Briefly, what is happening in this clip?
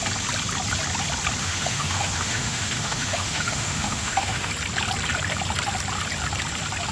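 Water from a boulder fountain welling up over the top of the rock and trickling and splashing down its face into a pool, steady and unbroken.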